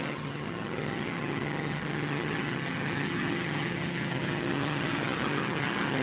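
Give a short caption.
Steady hum of a running engine over a hiss.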